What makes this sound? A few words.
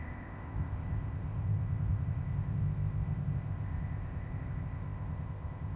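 drone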